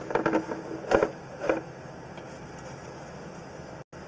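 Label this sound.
sewer camera cable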